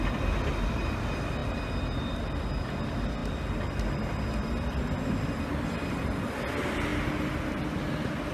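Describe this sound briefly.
Alstom Citadis Luas tram running.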